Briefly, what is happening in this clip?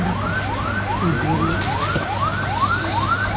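Emergency-vehicle siren in a fast yelp.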